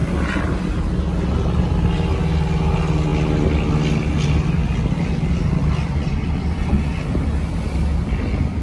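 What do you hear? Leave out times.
A fishing boat's engine drones steadily under way, with wind buffeting the microphone.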